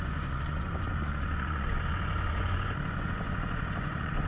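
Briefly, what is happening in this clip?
Fishing boat's engine running steadily with a deep drone, with water rushing past the hull.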